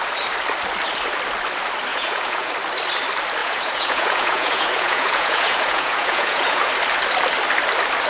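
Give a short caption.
A small bird calling over and over with short high chirps.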